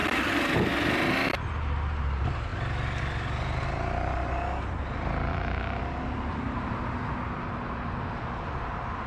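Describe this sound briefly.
KTM 790 Adventure R's parallel-twin engine pulling away and accelerating.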